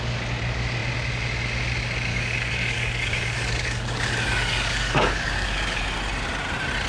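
Electric motor and drivetrain of a brushed 1/10 short-course RC truck whining as it drives over a soft, wet field, over a steady low hum. About four and a half seconds in, a short, sharp whine falls quickly from high to low, the loudest moment.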